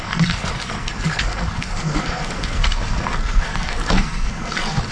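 Small lake waves lapping against a floating log and a paddleboard, with irregular little splashes and slaps of water.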